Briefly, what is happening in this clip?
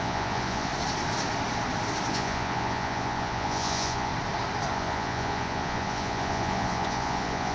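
Steady running noise heard inside a moving Odakyu Odawara Line electric commuter train: a continuous rumble with a constant hum.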